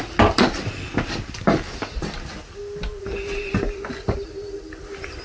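Footsteps on old wooden floorboards: a run of hollow knocks about every half second, the loudest about half a second in.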